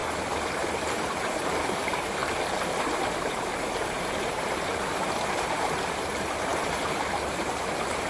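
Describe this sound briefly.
Shallow woodland stream running over rocks and stones: a steady, even rush of water.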